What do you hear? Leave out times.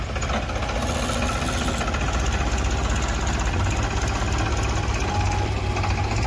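Diesel engines of a JCB 3DX backhoe loader and a Farmtrac tractor running steadily, with scattered knocks and clatter from the digging and loading.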